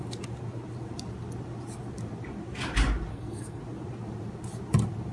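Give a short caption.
Scattered light taps, clicks and rustles of paper, a glue bottle and a plastic tray being handled on a tabletop, over a faint steady hum.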